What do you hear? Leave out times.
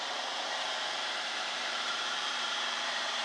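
Home-built bending and rolling machine running: a three-phase induction motor driving a WPA80 worm-gear reducer through V-belts.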